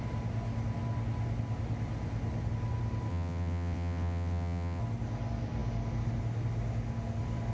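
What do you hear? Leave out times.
Industrial washer-extractor machinery running: a steady, loud machine hum with a thin high whine held throughout.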